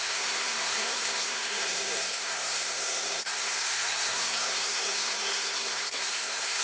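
Table saw and dust extractor running steadily, with a faint wavering tone at times as pallet-wood slats on a sled are cut.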